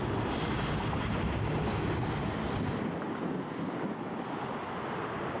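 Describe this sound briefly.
Qantas Airbus A380's four Rolls-Royce Trent 900 turbofans running steadily at taxi power as the jet rolls along the taxiway, a continuous jet noise with a faint steady hum.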